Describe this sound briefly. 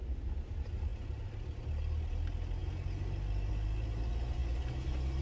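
Mitsubishi L200 pickup heard from inside the cab while driving on a wet, muddy dirt road: a steady low engine and tyre rumble.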